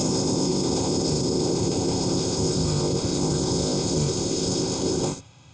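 Handheld gas torch running steadily while its blue flame heats small brass pieces on a soldering board. It cuts off suddenly about four and a half seconds in as the flame is shut off.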